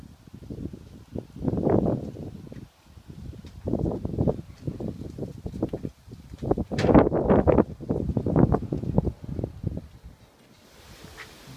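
Gusty wind buffeting the microphone in irregular rushes, with leaves rustling; the strongest gusts come about seven to nine seconds in. The wind is picking up.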